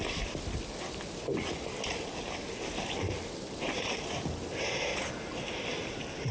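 Close, quiet sounds of a couple kissing and embracing on bare rock: clothing rustling, soft breaths and scattered small clicks.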